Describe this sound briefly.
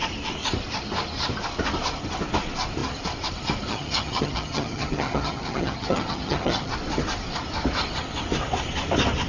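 A train running along the track, its wheels clicking steadily over the rails with rushing air noise, heard from the carriage window.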